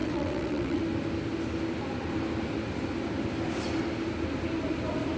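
Steady mechanical hum of an indoor pool room's machinery, with one constant low tone, over a light wash of water moving as a child swims. A short sharp sound comes about three and a half seconds in.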